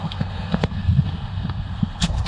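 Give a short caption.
A football kicked in a field goal drill.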